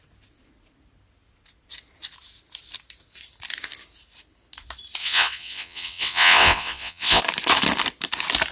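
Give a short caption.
A Topps Heritage baseball card pack being torn open by hand: the wrapper rustles and crinkles.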